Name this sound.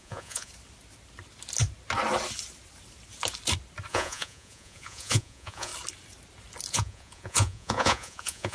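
slime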